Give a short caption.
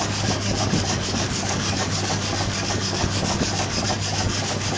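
Old steam-driven mobile sawmill running, its saw cutting a log with a steady rasping of wood and a fast, even rhythm over a low mechanical hum.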